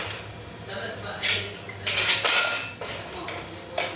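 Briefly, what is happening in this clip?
Metal kitchen utensils clinking and clanking against each other on a hanging utensil rail as they are handled, in irregular sharp knocks with brief metallic ringing, over a steady low hum.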